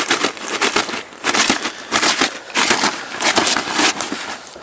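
Grass carp thrashing in a landing net over an unhooking cradle: a rapid, irregular run of slaps and thumps with rustling of the net mesh and cradle fabric, easing briefly about a second in and again near the end.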